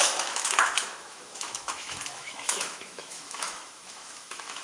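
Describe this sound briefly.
Footsteps and scuffing on a debris-strewn corridor floor: irregular knocks, crunches and scrapes.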